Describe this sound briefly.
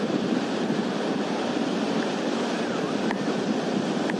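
Small surf breaking and washing up over a flat sandy beach: a steady, even rushing of waves.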